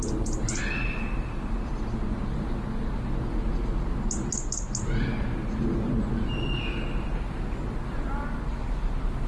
outside John Hansard Gallery, Southampton - outside John Hansard Gallery
Salisbury Rd, Southampton, UK, 3 January 2012